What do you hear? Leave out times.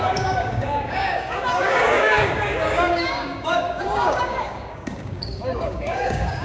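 Volleyball rally in a gym.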